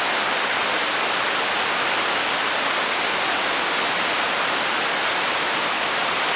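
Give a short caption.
River water rushing over rocks in white-water rapids.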